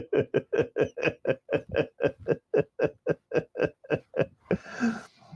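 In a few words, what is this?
laughter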